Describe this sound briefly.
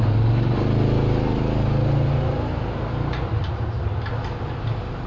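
A motor vehicle's engine running steadily, fading away.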